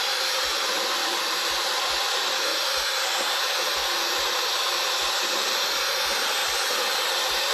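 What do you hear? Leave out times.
Electric hand mixer running steadily, its beaters whisking eggs and vanilla in a plastic bowl.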